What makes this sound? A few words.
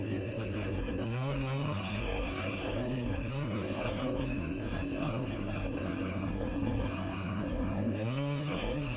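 race car engine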